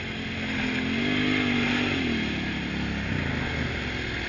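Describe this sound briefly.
Arctic Cat 500 ATV engine running as it is ridden through tall grass and reeds.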